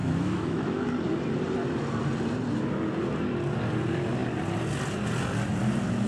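Several BriSCA F1 stock cars' V8 engines racing together, a loud continuous blend of engine notes rising and falling as the cars accelerate and ease off around the oval.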